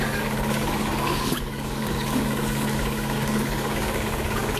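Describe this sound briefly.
Milking parlor vacuum system running with a steady hum and a constant hiss of air drawn into a milking unit as its teat cups are put on a cow's teats.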